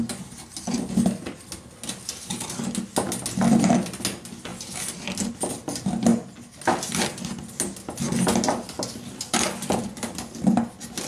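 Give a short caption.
Steel mainspring of a Victor phonograph motor being worked by gloved hands into its metal spring barrel, bent and pushed down coil by coil. It gives an uneven run of scrapes, taps and knocks of spring steel against the barrel.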